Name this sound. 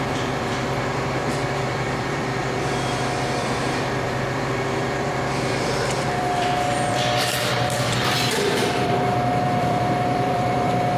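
machine hum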